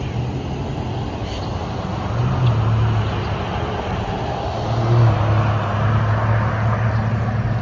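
Outdoor background rumble: a steady low hum with a wider rushing rumble that swells about two and a half seconds in and again from about five seconds in.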